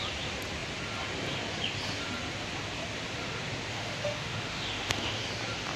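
Outdoor ambience: a steady hiss of background noise with a few brief bird chirps scattered through it and a single small click a little past four and a half seconds in.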